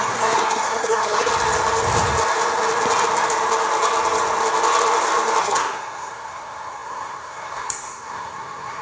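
Toroidal transformer winding machine running with a steady hum, heard as video playback through lecture-hall speakers. It cuts off about two-thirds of the way through, followed by one faint click.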